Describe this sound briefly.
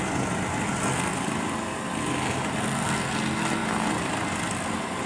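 Tracked stump grinder running steadily, its cutting wheel grinding into a tree stump.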